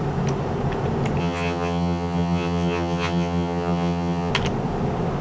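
Computer keyboard keystrokes, a few scattered clicks at a time, over a steady low hum.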